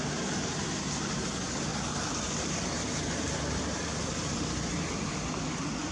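Steady outdoor background noise: an even hiss with a low rumble underneath and no distinct events.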